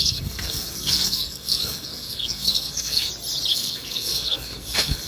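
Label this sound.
birds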